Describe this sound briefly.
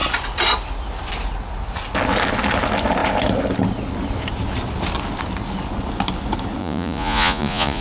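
Scattered knocks and clatter of objects being handled.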